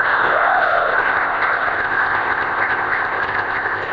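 An audience applauding in a large hall, a dense even clatter of clapping, with one short call from the crowd rising and falling about half a second in.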